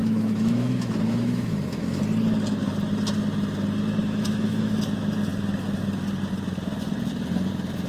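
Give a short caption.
Engines of a Polaris RZR 800 side-by-side and the tow-behind rough-cut mower it pulls, running steadily under load while mowing a field, the engine note wavering up and down.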